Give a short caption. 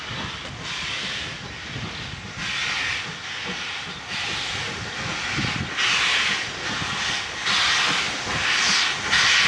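GWR 4500-class prairie tank locomotive 4555 working under steam, its exhaust chuffing in a steady, evenly spaced beat over the hiss of open cylinder drain cocks.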